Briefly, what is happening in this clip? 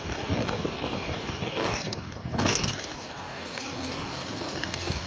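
Mountain bike being ridden over dirt and pavement, heard from a camera mounted on the bike: steady tyre and wind noise, with rattles and knocks from bumps.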